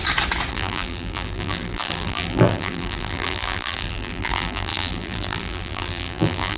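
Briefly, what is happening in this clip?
Three plastic Rubik's cubes being twisted by hand at once: irregular, quick flurries of clicks and clacks as the layers are turned.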